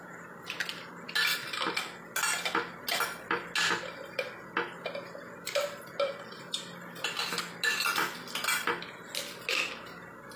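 Metal fork and spoon clinking and scraping against ceramic plates in irregular, sharp clicks.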